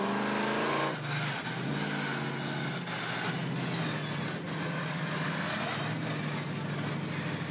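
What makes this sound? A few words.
truck engine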